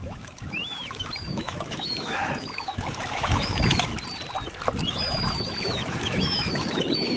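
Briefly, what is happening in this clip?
Small waves lapping and splashing on a rocky lakeshore as a gutted lake trout is rinsed in the water.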